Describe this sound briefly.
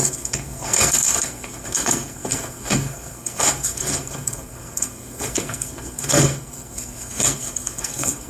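Clicks, knocks and light scrapes of a power supply unit being pushed and slid into place in a PC case, with three sharper knocks.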